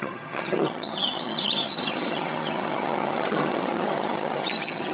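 Outdoor ambience with small birds chirping on and off. There is a thump just before a second in and a sharper knock about three and a half seconds in.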